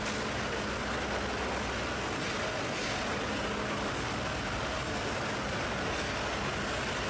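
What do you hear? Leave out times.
Steady machine drone with a constant low hum, like running machinery or an engine, at a loud, even level.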